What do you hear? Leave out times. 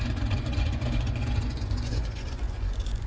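Chevrolet C10 pickup's engine being run on a freshly replaced ignition coil to test whether the coil was the fault.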